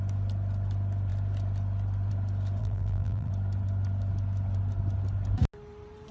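Motorboat engine running steadily, a low hum with a faint fast ticking over it. It cuts off suddenly near the end, and a cat starts a low, drawn-out yowl.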